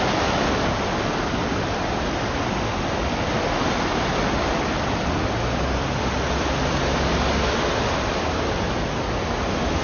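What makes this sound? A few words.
water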